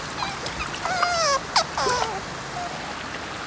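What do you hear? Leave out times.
Otters calling with a series of high-pitched squeaks and short falling chirps.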